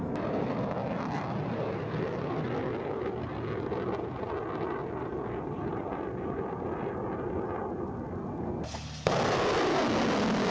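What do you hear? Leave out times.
Rocket motors of S-300PM2 Favorit surface-to-air missiles in flight after launch: a loud, continuous rushing noise whose pitch falls as each missile climbs away.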